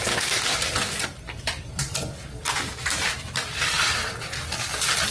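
Water boiling in a small saucepan, a steady bubbling hiss, with a plastic instant-noodle packet crinkling and crackling as dry noodles are tipped from it into the pot.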